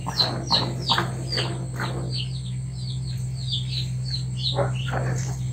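Milk squirting into a plastic bucket during hand milking of a cow: rhythmic squirts about three a second, which pause about two seconds in and then resume more faintly.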